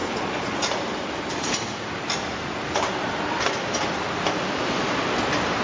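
Steady workshop background noise with sharp clicks and knocks every second or so, while a steel harvester chopper housing is pried by hand.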